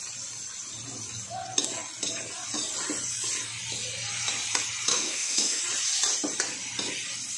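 Pork, onion and tomato sizzling in a metal wok while a metal spatula stirs them: a steady frying hiss, with repeated clicks and scrapes of the spatula against the pan starting about one and a half seconds in.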